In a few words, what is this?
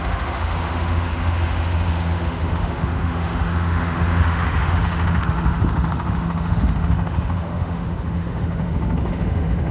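engine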